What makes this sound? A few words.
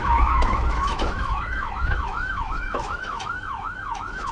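police siren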